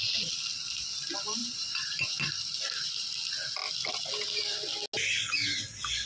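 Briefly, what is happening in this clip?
Chopped vegetables sizzling as they fry in a miniature clay pot over a small wood fire, with a steady hiss throughout. A metal spoon stirs them, clicking and scraping against the clay many times.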